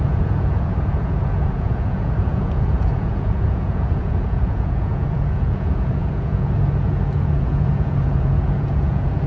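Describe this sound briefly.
Steady in-cabin drone of a 2004 Toyota Tacoma PreRunner's 2.7-litre four-cylinder engine cruising at about 60 mph, near 2,000 rpm, with road and tyre noise.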